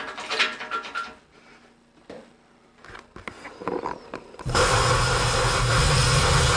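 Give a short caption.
A few knocks and a clatter of steel being handled.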